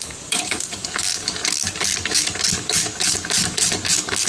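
Socket ratchet wrench clicking in short back-and-forth strokes, about three to four a second, running down a bolt on a small engine's push rod guide plate.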